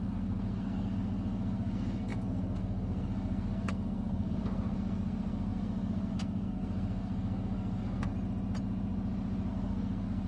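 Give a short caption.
An engine idling with a steady, unchanging low drone. A few sharp clicks and clinks of metal tools and drawers are heard over it.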